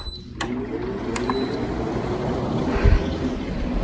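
Frigidaire through-the-wall air conditioner switched on: a short control-panel beep as the button is pressed, then the blower fan starts up, with a hiss that grows louder as it runs. A second short beep comes about one and a half seconds in, and a low thump about three seconds in.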